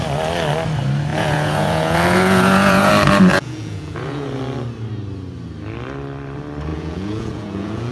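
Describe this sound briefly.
Engines of off-road 4x4 race cars revving hard, pitch rising and falling again and again as they accelerate and lift off.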